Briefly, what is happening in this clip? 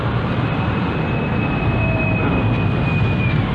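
Steady street noise of motor traffic.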